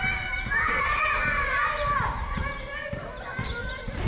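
A crowd of schoolchildren shouting and chattering at once, many high young voices overlapping, loudest in the first half.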